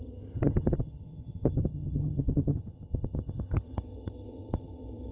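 Refrigerator compressor running with a steady hum as it charges the air tank of a pneumatic can crusher. Over the first half, a series of irregular clicks and knocks sound over the hum, louder than it.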